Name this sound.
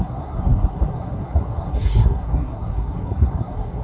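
animal call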